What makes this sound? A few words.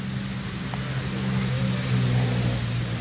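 vehicle engine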